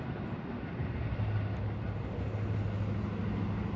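Road traffic: a motor vehicle's engine humming steadily at a low pitch, settling in about a second in, over a steady rush of road and wind noise.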